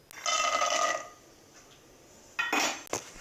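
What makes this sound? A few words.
spoon and pot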